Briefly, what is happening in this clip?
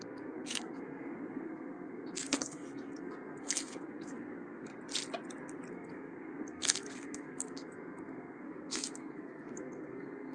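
Slime-filled rubber balloon stress ball being squeezed and kneaded in the hands.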